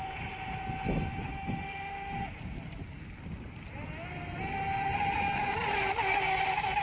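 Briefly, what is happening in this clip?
Atomik Barbwire XL RC speedboat's electric motor on a 3S battery whining steadily at speed.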